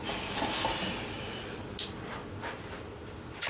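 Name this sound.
citrus juicer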